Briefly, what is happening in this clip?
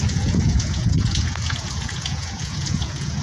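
Rain falling, with many scattered sharp drop ticks over a steady hiss and a low rumble underneath.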